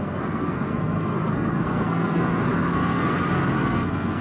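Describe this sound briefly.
Diesel semi-trucks passing on a highway one after another, a steady engine drone over tyre and road noise.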